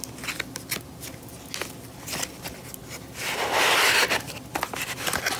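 Cardboard slide-out gift box and its ribbon being handled: light rustles and taps as the ribbon comes off, then a longer rustling slide about three and a half seconds in as the box is opened.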